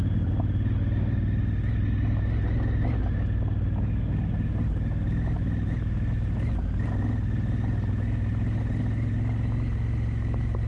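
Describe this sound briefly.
Twin-cylinder adventure motorcycle engine running steadily under way, a deep even rumble with a steady high whine over it.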